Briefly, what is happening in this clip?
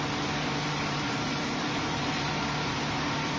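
High-pressure water jet hissing as it washes the railway track, over a steady low machine hum.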